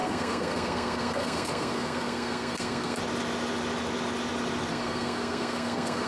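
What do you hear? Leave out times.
Office multifunction copier running a copy job, making one double-sided copy.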